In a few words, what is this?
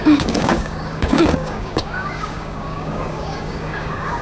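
knocks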